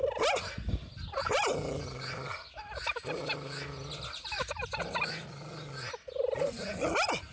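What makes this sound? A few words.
turkey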